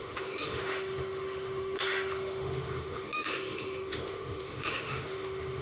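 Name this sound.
spoon and bowl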